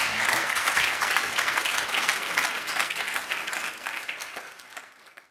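Audience in a hall applauding, a dense patter of many hands clapping that dies away to silence near the end.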